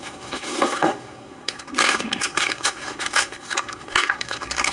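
Plastic blister pack of a Hot Wheels die-cast car crackling and clicking in the hands as it is broken open and the car worked free. A rustle near the start, then a run of crisp, sharp crinkles.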